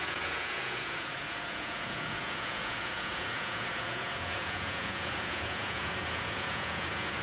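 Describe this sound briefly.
CD horizontal band sawmill cutting lengthwise through a large log: steady, loud run of the band blade and drive motors with the hiss of sawdust.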